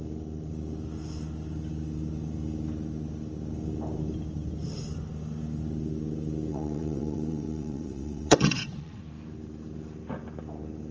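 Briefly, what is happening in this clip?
A steady engine hum runs throughout.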